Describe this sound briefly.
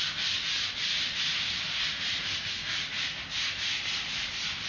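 A wall being sanded.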